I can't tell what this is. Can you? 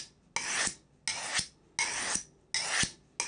Sound effects > Objects / House appliances
Sharpening a knife with a musat 1
Sharpening a knife with a musat. Recorded in a real kitchen on Tascam Portacapture X8. Please write in the comments where you plan to use this sound. I think this sample deserves five stars in the rating ;-)
ceramics, tool